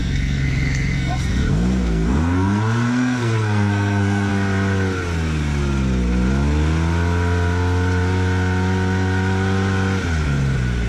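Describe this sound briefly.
Arctic Cat Wildcat Trail 700 side-by-side engine heard from the cab, revving up and down while driving on sand.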